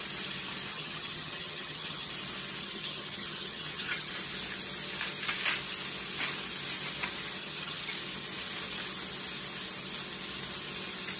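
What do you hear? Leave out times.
Steady hiss with a few brief crackles and rips of paper as tape is peeled from a yellow paper envelope and it is torn open.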